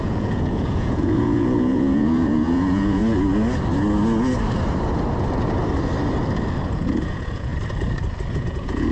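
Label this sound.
dirt bike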